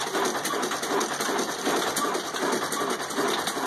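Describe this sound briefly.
Old black 'desi' horizontal single-cylinder diesel engine of the Ruston Hornsby type running steadily, its flywheel and flat belt driving a line shaft to a flour mill (chakki). A steady, rapid, even clatter.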